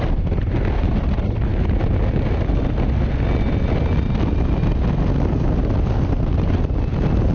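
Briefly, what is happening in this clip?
Steady wind rush buffeting the microphone, mixed with tyre and road noise, from riding a BMW C-Evolution electric scooter at highway speed. The electric drive adds no engine sound of its own, so the wind dominates.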